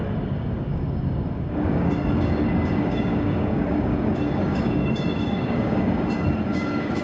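MBTA Green Line Type 7 light-rail train pulling into an underground station platform. Its rumble grows louder about a second in, joined by a steady whine and a run of sharp clicks from the wheels on the track.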